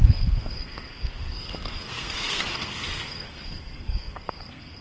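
Crickets chirping in a steady, even pulsing series. A low rumble on the microphone in the first second, a soft rustle about halfway through and a few small clicks near the end.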